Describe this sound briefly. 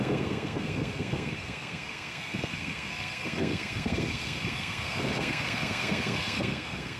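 Twin jet engines of a narrow-body airliner running at taxi power, a steady high whine over a low rumble, as the plane rolls slowly on the runway. Gusts of wind rumble on the microphone throughout.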